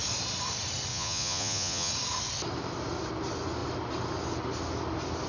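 Clear coat being sprayed: a steady spray hiss for nearly three seconds, then, after a break, quieter short spurts from an aerosol can of matte varnish with brief gaps between them.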